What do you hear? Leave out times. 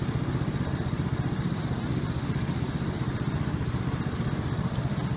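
Small petrol engine of a miniature railway petrol-mechanical shunter running steadily as the loco travels along the track, heard from its cab as an even, rapid low chugging.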